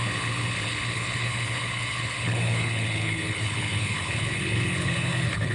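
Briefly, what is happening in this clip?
Small-block Chevrolet V8 of a 1965 BTM Cheetah roadster at racing speed, heard from its open cockpit: the engine note climbs and drops repeatedly as it shifts gears, brakes and accelerates through corners.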